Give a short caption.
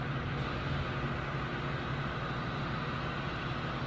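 A steady low mechanical hum, like a running motor.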